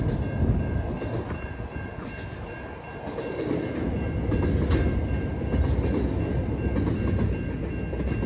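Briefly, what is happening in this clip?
Container wagons of a long intermodal freight train rolling past.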